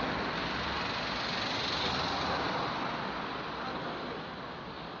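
Street traffic noise: a vehicle passing along the road, fading away as it goes.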